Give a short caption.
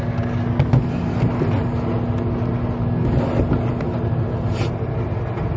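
A steady low machine hum on one unchanging tone, with a few short knocks and clicks of the camera being handled and set down.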